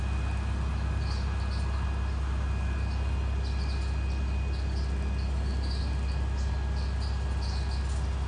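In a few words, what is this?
bus engine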